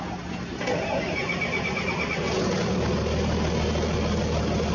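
Heavy diesel engine being started: the starter cranks with a fast pulsing whine for about a second, then the engine catches about three seconds in and settles into a steady idle.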